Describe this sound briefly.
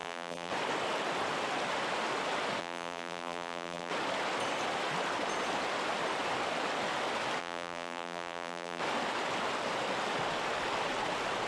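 Fast-flowing mountain stream water, a steady, even rush that does not change.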